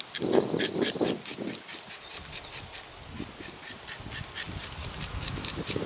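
Knife scraping the scales off a northern pike, in quick short strokes several a second.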